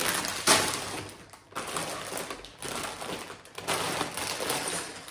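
Plastic bags of Lego bricks crinkling, with the bricks inside rattling, as they are handled and shuffled on a table. The loudest rustle comes about half a second in.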